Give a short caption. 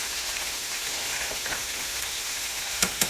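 Breaded catfish nuggets sizzling steadily in hot oil in a cast-iron skillet.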